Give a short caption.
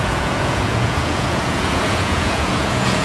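A steady, even rush of background noise with no distinct events.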